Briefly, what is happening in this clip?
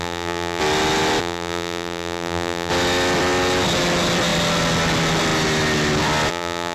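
Pit bike's small single-cylinder engine ridden hard on track, heard from on board: the pitch climbs, drops sharply at each upshift and falls away as it slows for corners, over and over. It is very loud, with wind rushing over the microphone.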